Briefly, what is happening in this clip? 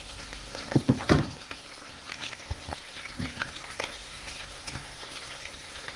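Sliced onions going into hot oil in a frying pan.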